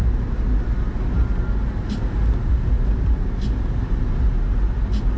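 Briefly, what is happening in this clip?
Car on the move: a steady low rumble of road and engine noise.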